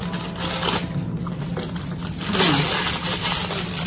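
Metal fork scraping and clinking against a dish during eating, in two short scrapes. A brief falling voice-like sound comes with the second scrape.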